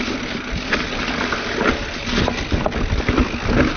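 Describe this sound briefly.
Mountain bike riding over a dirt trail: steady tyre and trail noise with frequent clicks and knocks from the bike rattling over bumps, and a faint steady hum underneath.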